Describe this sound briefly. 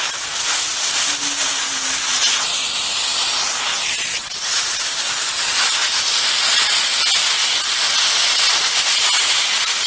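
Oxy-acetylene torch flame hissing steadily as it melts rock into lava.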